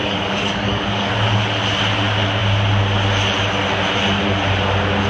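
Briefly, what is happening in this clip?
Lockheed C-130 Hercules four-engine turboprop transports taxiing in a line, engines and propellers running with a steady low drone under a high whine.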